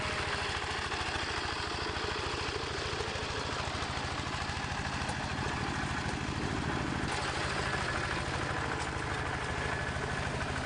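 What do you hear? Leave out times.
Quick G1000 two-wheel hand tractor's diesel engine running steadily with a fast, even chug as it pulls through paddy mud.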